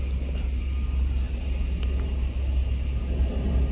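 2018 Nissan Pathfinder's 3.5-litre V6 idling steadily in park, heard from the driver's seat as a low, even rumble, with one faint click about two seconds in.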